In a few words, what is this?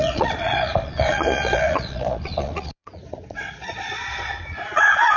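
rooster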